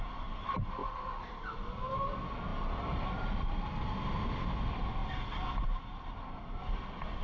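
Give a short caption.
Electric go-kart's motor whining while it laps, a steady high whine with fainter tones that rise and fall as the kart speeds up and slows, over wind buffeting on the microphone.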